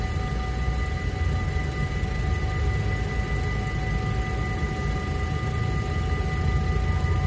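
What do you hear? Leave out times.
Dutch automatic half-barrier level-crossing warning bells ringing steadily with a constant ringing tone, signalling that the barriers are down for an approaching train.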